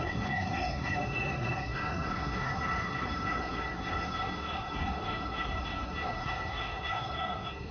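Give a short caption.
Metra bilevel commuter train pulling out along the platform.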